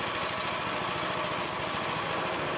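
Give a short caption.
Air compressor running steadily to feed a gravity-feed paint spray gun, with the hiss of air and paint from the gun as a signboard is spray-painted.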